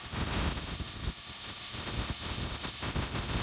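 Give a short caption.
Wire-feed welder arc burning on a steel bed mount, turned up hot: a loud, steady crackling sizzle with spatter kicking off.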